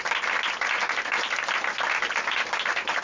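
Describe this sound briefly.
Audience applauding.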